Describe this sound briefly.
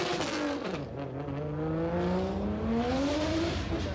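BMW 135i's single-turbo N54 straight-six launching hard down a drag strip.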